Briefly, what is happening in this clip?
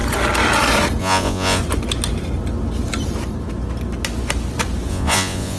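Handling noise of a ram skull and its horn: scattered light clicks and knocks.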